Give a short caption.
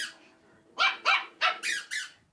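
Small puppies yapping: a run of about a dozen short, high-pitched barks, often two in quick succession.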